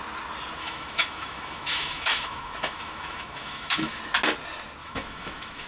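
Scattered knocks and clatters of things being handled and set down while a room is tidied, several separate hits with the sharpest, loudest knock about four and a half seconds in.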